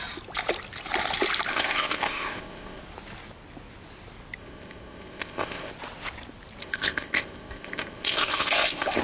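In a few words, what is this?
water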